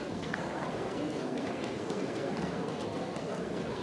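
Murmur of spectators in a large sports hall, with scattered light clicks of table tennis balls.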